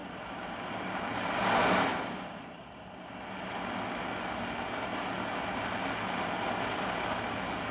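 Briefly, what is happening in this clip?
Jeweller's torch flame blowing steadily onto gold scrap melting with borax flux in a charred cedar-wood block.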